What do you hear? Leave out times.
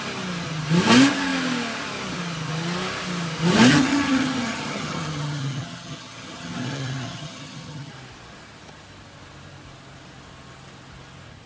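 Lexus GS350's 3.5-litre V6 through a JoeZ PTS true-dual axle-back performance exhaust.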